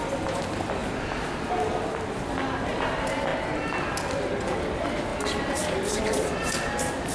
Hautepierre, Strasbourg, France - Supermarché Auchan
enregistrement réalisé par l'atelier périscolaire SON de la maille Jacqueline (par Tatiana et Youssra)